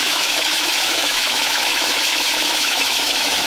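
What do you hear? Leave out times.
Toilet flushing.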